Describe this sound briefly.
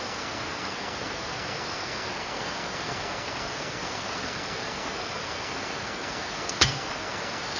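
Steady rushing of a river, an even loud wash of water noise.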